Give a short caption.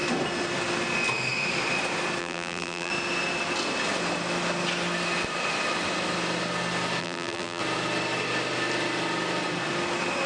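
Steady factory machinery noise around a hydraulic press: a continuous hum with a high steady whine, and an occasional short knock as brake linings are handled in the press dies.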